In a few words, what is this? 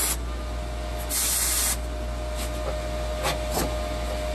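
MIG welder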